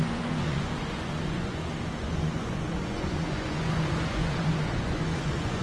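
Steady rushing of sea and wind, with a low hum that comes and goes in short pulses of about half a second.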